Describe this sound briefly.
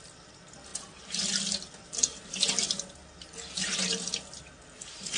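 Tap water running over a wet tie-dyed cotton T-shirt as it is squeezed and kneaded in a sink, splashing in repeated surges. It is the first rinse, washing the excess unfixed dye out of the fabric.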